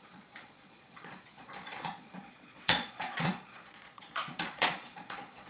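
Scattered clicks and light knocks of a plastic ceiling smoke alarm being handled as it comes off its mounting plate and is lowered on its wires, loudest about halfway through and again about a second before the end.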